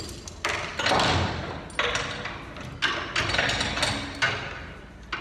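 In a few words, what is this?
metal knocks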